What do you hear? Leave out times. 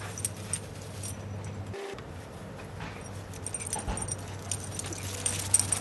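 Small dogs at play: faint scuffling with sharp clicks.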